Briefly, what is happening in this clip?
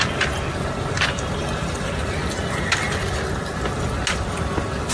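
Scattered sharp clicks and taps of a knife cutting through ketupat, the palm-leaf-wrapped rice cake, over a steady low hum of street traffic.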